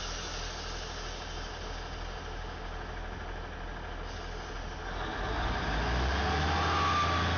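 Class 158 diesel multiple unit's underfloor diesel engines idling steadily, then opening up and getting louder about five seconds in as the train starts to pull away, with a faint whine coming in near the end.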